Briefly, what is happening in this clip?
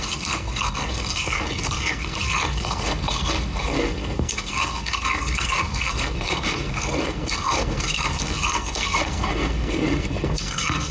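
Freezer frost being scooped with a metal spoon and bitten and chewed, a dense, irregular run of crisp crunches and scrapes.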